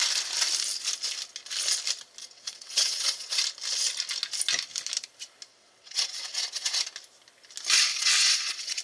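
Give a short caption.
Small plastic building bricks clattering as they are tipped out of plastic bags into plastic tubs, with bags crinkling and many rapid clicks.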